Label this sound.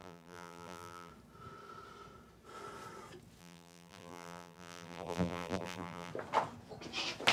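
door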